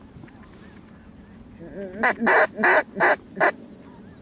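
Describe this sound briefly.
Duck quacking.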